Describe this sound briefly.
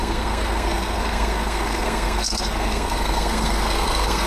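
Truck engine running at low speed, heard from inside the cab as a steady hum.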